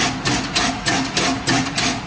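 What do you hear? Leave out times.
Large stationary multi-cylinder pumping-station engine running at slow speed.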